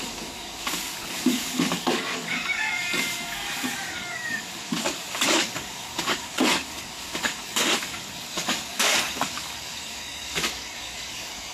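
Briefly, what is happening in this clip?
A long, thin wooden rolling pin rolling flatbread dough out on a round wooden board, with a low rolling rumble and irregular knocks and clicks of wood on wood.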